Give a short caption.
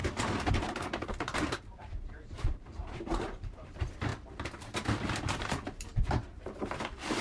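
Plastic litter-box liner rustling and being handled.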